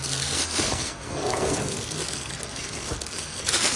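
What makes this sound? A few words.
plastic packaging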